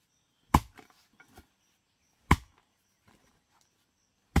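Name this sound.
chopping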